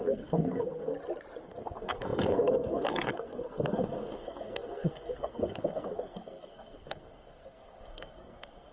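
Muffled underwater sound of a snorkeller's movements: water gurgling and rushing with bubbles, loudest in the first few seconds and fading to a quieter hiss, with scattered sharp clicks.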